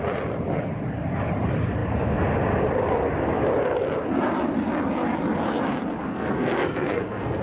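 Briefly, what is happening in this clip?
F-16 Fighting Falcon's single turbofan jet engine on a display pass.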